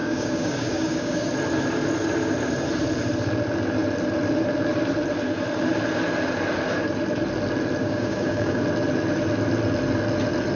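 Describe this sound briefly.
Belt-driven wood lathe running with a steady hum.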